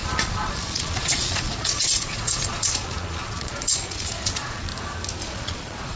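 A clamp meter and its test leads being picked up and handled: a scatter of light clicks and rattles, the sharpest about three and a half seconds in.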